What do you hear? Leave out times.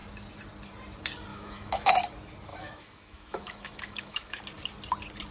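Metal spoon stirring a sauce in a ceramic bowl, clinking against the side of the bowl.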